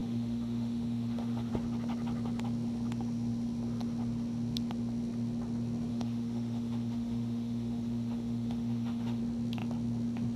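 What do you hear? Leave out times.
A steady low electrical hum.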